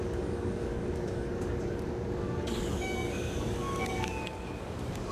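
Keikyu New 1000 series train standing at a station with a steady electrical hum from its equipment; about three seconds in, a sudden hiss of released air starts, along with a string of short beeping tones at changing pitches.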